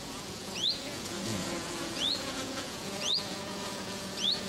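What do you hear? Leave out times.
A flying insect buzzing steadily.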